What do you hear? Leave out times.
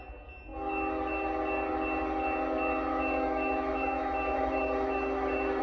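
Union Pacific freight locomotive's air horn sounding the grade-crossing signal, long, long, short, long, as a double-stack container train approaches and passes. Under and after the blasts the locomotives and rolling cars make a growing rumble.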